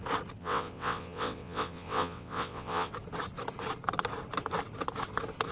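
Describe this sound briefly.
Hands working at an outdoor light fixture close to the microphone: irregular scraping, rubbing and small clicks of fingers and parts against the fixture's housing, with no steady rhythm.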